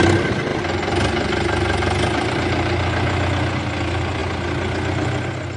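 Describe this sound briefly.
A few faint clicks.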